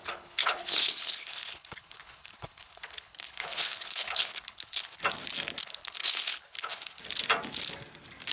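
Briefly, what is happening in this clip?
Steel log chain and its grab hook clinking and rattling as they are worked by hand against a tractor drawbar.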